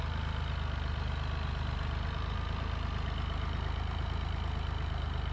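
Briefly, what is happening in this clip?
Massey Ferguson 135 tractor's diesel engine running steadily at an even speed while it pulls against a line of tractors chained behind it.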